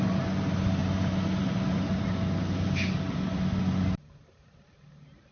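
Kubota combine harvester running steadily in the field, a low engine hum with a hiss of machinery over it. A short high-pitched chirp sounds about three seconds in, and the whole sound cuts off suddenly about four seconds in.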